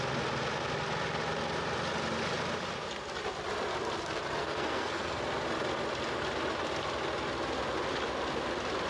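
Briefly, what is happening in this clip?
Bruks 1006 ST truck-mounted wood chipper, driven by its own 720 hp engine, running hard while chipping logging residue. The pitch and loudness sag and recover a few times.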